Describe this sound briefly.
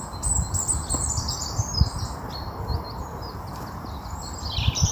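Several songbirds singing at once in woodland, a dense chorus of overlapping trills and quick repeated chirping phrases.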